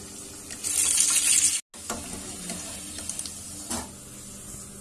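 Batter-coated bread pakoras deep-frying in hot oil in a kadhai: a steady sizzle, loudest for about a second near the start, breaking off briefly just before two seconds in. A single sharp knock about four seconds in.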